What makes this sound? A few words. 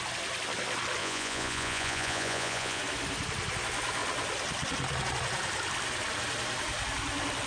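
fountain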